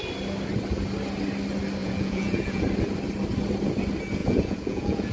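Wind buffeting the microphone, with a steady low hum that starts just after the beginning and holds.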